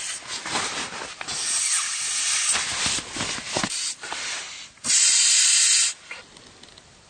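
Nylon fabric of an inflatable sleeping pad rustling and crinkling as it is handled and pressed, followed by a steady hiss of about a second that stops suddenly.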